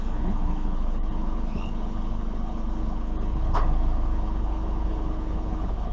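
Kia Rio's rear screen washer pump running with a steady whine for about six seconds, then stopping, over the low steady hum of the car idling. The washer is working again after repair. A sharp click comes about three and a half seconds in, and a bird chirps twice.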